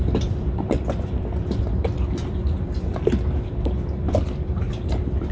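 Small harbour waves lapping and slapping irregularly against a boat hull, heard as many short uneven clicks and splashes over a low wind rumble on the microphone, with a faint steady hum.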